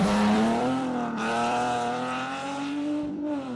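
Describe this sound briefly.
Nissan 350Z rally car at high revs as it comes up the stage.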